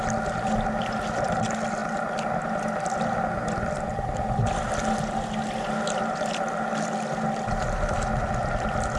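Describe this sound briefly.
A steady hum of several fixed tones, like a small motor, over irregular splashing and dripping water around a moving kayak.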